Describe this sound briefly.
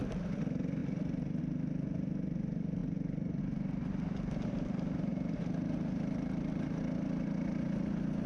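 Briggs & Stratton LO206 single-cylinder four-stroke kart engine at racing speed, heard on board.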